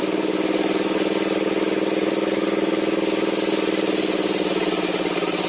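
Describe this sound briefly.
Homemade table saw's circular blade and its drive motor running under load while ripping an old mahogany beam lengthwise.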